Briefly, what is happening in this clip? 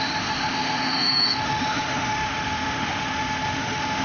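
Metal lathe running with a steady hum and a high whine while a tool bit turns a brass crown-wheel blank.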